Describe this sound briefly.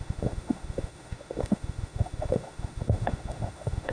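Underwater sound picked up by a camera in its waterproof housing: a continuous muffled rumbling and gurgling, with scattered sharp clicks and knocks.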